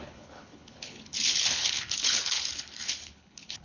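Baking paper crinkling and tearing as baked empanadas stuck to it are peeled off. The rustling starts about a second in, lasts about two seconds, and ends in a few short crackles.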